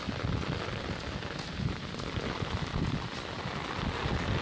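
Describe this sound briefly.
Torrential rain pouring down on a road, a loud, dense, unbroken hiss.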